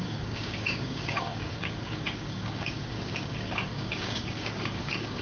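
A person chewing a mouthful of toasted grilled cheese sandwich: quiet, irregular mouth clicks, two or three a second.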